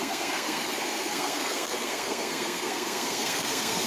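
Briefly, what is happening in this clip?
Shallow rocky stream running steadily over stones.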